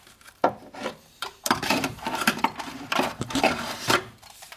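Rust-rotted sheet steel around the VAZ 2109's rear strut-mount well being scraped and pried at with a hand tool as rusty metal breaks away. A sharp knock about half a second in, then a couple of seconds of dense scraping and knocking.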